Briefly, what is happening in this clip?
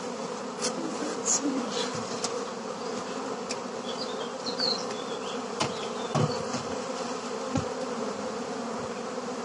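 Carniolan honeybees buzzing steadily around an open hive during a spring inspection.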